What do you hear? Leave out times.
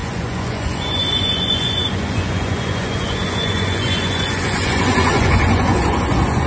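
Road traffic: a steady rumble of motor vehicles and road noise.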